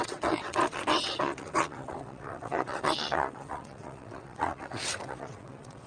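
Large dog panting close to the microphone, quick rhythmic breaths about three a second that die away about halfway through.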